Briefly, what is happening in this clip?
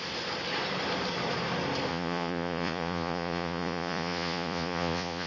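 Cat 352F excavator's C13 diesel engine running steadily while concrete and building debris crack and crunch as the machine tears the structure down.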